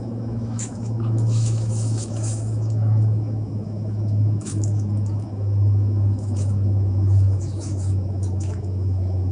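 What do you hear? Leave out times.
Two people slurping and chewing instant noodles: a run of short, wet slurps and mouth noises, over a steady low hum.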